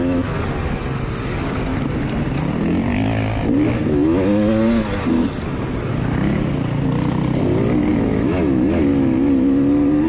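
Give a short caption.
Enduro dirt bike's engine heard on board, revving up and falling back again and again as the throttle is opened and closed, with other dirt bikes running close by.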